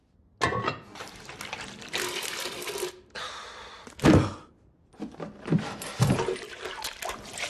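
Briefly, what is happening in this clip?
Chamber pots and bowls being emptied and handled in quick succession: liquid sloshing and pouring, sharp knocks of the pots being set down, and a few heavy wet thuds.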